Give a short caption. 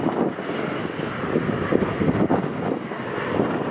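Jet engines of a regional jet taxiing at low power: a steady rushing noise with no sudden changes.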